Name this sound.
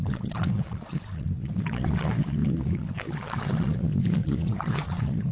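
kayak paddle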